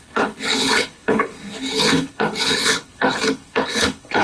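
Carving knife slicing thin shavings from the rim of a green black walnut bowl: a series of short scraping cuts, a few a second, with a sharp click about a third of a second in.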